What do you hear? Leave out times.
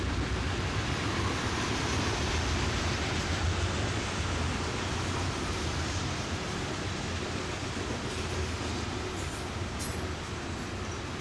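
Freight train of tank cars rolling by: a loud, steady rumble and rattle of steel wheels on the rails, with a low drone underneath.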